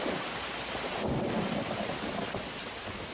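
Steady rain with one low rumble of thunder about a second in, slowly fading.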